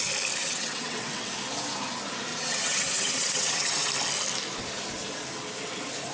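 Mixer tap running hard into a basin filled to its overflow with the plug shut, a steady splash of water that grows louder for a couple of seconds midway. The water is feeding the overflow to test its seal for leaks.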